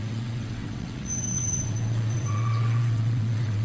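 Single-cylinder Changzhou diesel engine running steadily, belt-driving a pan concrete mixer, a low even drone that swells slightly partway through. A couple of brief high chirps sound over it in the middle.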